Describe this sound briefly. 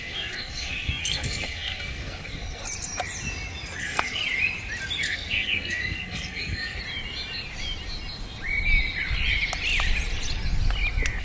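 Many small birds chirping continually, with the crackle and clicks of a thin plastic water bottle being cut with a blade.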